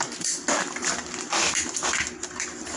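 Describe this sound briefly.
Irregular clicks, knocks and rustles of a coiled air hose and its brass quick-connect fitting being handled and coupled to a Ridgid framing nailer, over a faint steady hum.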